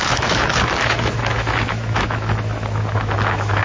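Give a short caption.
Wind rushing over the microphone of a moving Yamaha TMAX maxi-scooter, with the scooter's engine humming steadily underneath.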